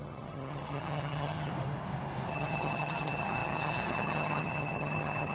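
Class 399 tram train pulling away from a stop, heard on board: a rumble that grows louder over the first second, then a steady high whine joins from about halfway through as it runs along the track.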